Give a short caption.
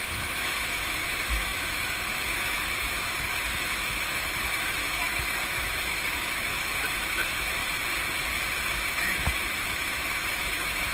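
Steady, fairly faint rushing of a small waterfall pouring into a canyon pool, with a couple of soft knocks.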